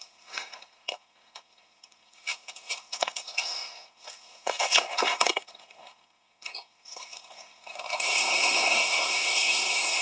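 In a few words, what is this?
water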